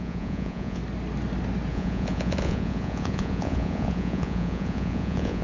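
Steady low background hum, with a few faint light clicks and taps of small things being handled on a tabletop.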